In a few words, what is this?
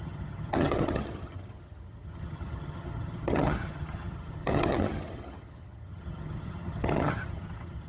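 fireworks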